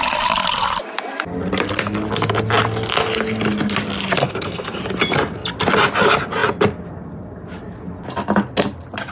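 Red wine pouring into a stemmed glass for about a second and a half. Then cardboard crackling, tearing and clicking as a small bottle is pulled out of a calendar compartment, tapering to quieter scattered handling clicks.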